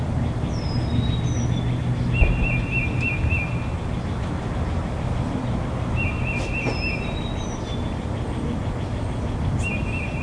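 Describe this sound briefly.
Songbirds calling over a low, steady background rumble.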